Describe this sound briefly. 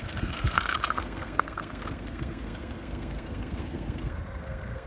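Small electric gear motors of a homemade wooden RC buggy with can wheels whining faintly as it drives over wet, muddy ground, its wheels swishing through the wet mud.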